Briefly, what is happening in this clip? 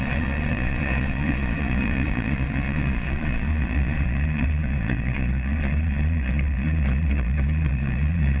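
Sand rail dune buggy engine running hard as it drives across sand, its note rising and falling with the throttle.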